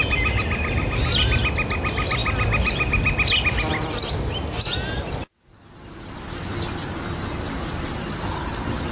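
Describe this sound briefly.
Woodland birdsong.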